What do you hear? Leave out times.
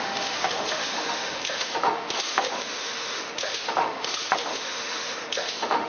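Automatic syringe labeling machine running: a steady mechanical clatter from the conveyor and labeling head.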